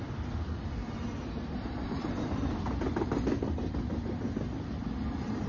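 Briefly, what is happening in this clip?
Double-stack intermodal freight train's container well cars rolling past: a steady rumble of steel wheels on rail with rapid clicking, swelling and easing as the cars go by.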